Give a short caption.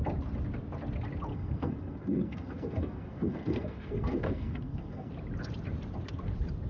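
Small waves slapping and knocking against the hull of an aluminum boat.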